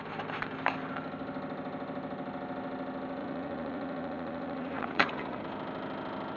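Steady droning hum with several tones held over one another and a fast, even pulsing, from an unexplained vibration that is shaking the room and its furniture. No appliance is running; the person recording takes it for something slanted shifting slightly, rubbing and bouncing as it resonates. A few sharp knocks break in, the loudest about four and a half seconds in.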